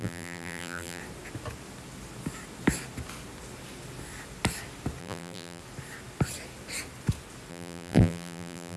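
Stylus tapping and sliding on an iPad's glass screen while painting: about a dozen scattered light taps, the loudest one near the end.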